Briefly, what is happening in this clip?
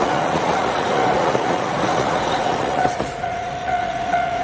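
A JR Hokkaido KiHa 261 series diesel express runs past and away, its wheels clattering on the rails as the noise eases off.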